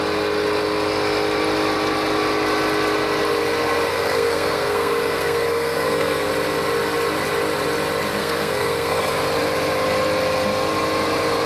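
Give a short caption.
Vibrating soil screener running, its engine-driven agitator shaking the heavy-duty mesh deck with a steady engine drone, while broken hardcore rattles across the screen. A mini excavator's engine works alongside.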